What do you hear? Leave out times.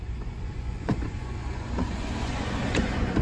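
Toyota FJ Cruiser's 4.0-litre V6 idling, heard from inside the cabin, while the automatic gear selector is moved through its gears, with a few sharp clicks as it passes between positions. The transmission is being cycled through the gears to circulate freshly added fluid.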